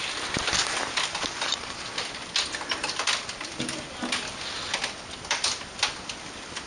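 Scattered small clicks and ticks of broken glass and debris from a smashed CRT television, a few a second, irregular and fading.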